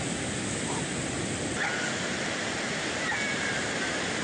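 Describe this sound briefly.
Steady wash of sea surf breaking on a sandy beach.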